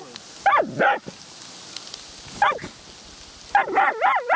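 Hunting laika barking at a badger in its burrow, with high, sharp barks. There are a few single barks, then a quick run of four about three and a half seconds in.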